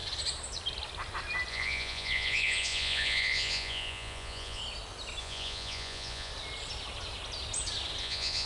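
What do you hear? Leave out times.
Forest ambience with frogs croaking: many short calls and trills overlapping in a continuous chorus, with a few louder calls standing out now and then.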